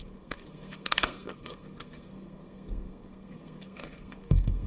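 Close-miked chewing and mouth sounds of a person eating: a quick run of wet clicks about a second in, smaller clicks after, and a heavy low thump near the end.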